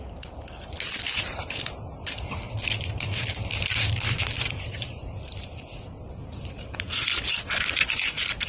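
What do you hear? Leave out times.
Ferrocerium rod (firesteel) scraped over fatwood shavings to throw sparks.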